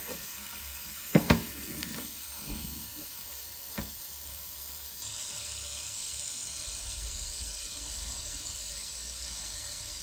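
Kitchen tap running a steady stream of water into a metal pot of raw meat chunks, rinsing the meat. Two loud knocks come about a second in, and a lighter one a little before halfway.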